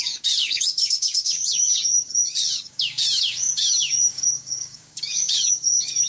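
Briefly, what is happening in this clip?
Bar-winged prinia (ciblek) singing vigorously: fast, high chattering chirps in long runs broken by brief pauses.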